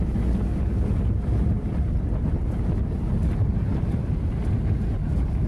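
Steady low rumble of a car driving on an unpaved dirt road, heard from inside the cabin: engine and tyres on the rough surface.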